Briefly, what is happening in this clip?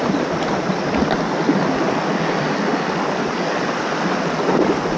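Sea water lapping and washing against shore rocks in a steady, even wash.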